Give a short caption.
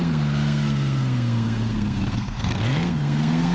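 Bugatti Type 35B replica's straight-eight engine revving up and down over and over as the car pulls away and drives past.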